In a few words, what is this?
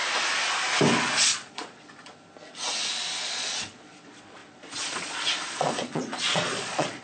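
water spray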